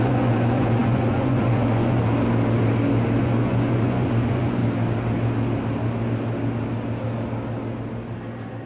The University of Texas at Austin, Austin, TX, USA - PCL Stairwell/Library Cellphone Zone
Recorded on the 6th floor of the Library stairwell, capturing students talking on their cellphones below. Equipment: Marantz PMD661 and a stereo pair of DPA 4060s.